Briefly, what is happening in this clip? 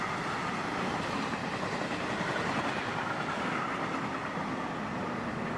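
Freight train passing at speed.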